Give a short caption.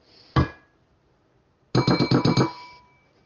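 Metal spoon scraping cream cheese from a plastic tub and clinking against a ceramic bowl.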